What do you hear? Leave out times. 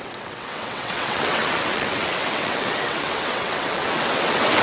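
Ocean waves breaking and washing up the shore.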